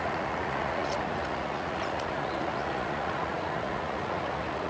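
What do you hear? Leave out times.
Steady outdoor background noise, an even hiss with no clear pitch, and a few faint, brief high chirps scattered through it.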